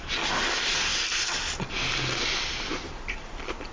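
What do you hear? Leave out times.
Close-miked chewing of an overstuffed lettuce-leaf wrap of beef bulgogi: wet crunching and smacking of leafy greens, with irregular breaths through the nose.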